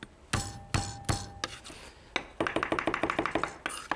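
Chef's knife mincing garlic on a wooden butcher-block board: a few separate knocks, then just over a second of rapid chopping, about a dozen strokes a second, near the end.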